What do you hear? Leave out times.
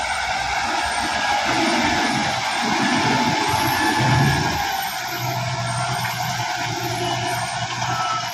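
Tata twelve-wheeler truck's diesel engine running steadily as the truck slowly takes a tight hairpin turn, with a faint wavering whine above the engine drone.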